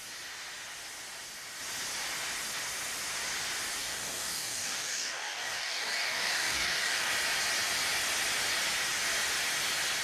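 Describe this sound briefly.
NSW 36 class 4-6-0 steam locomotive.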